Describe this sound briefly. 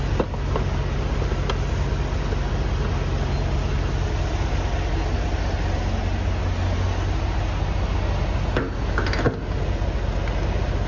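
Steady low hum and rumble of idling diesel truck engines at a fuel island.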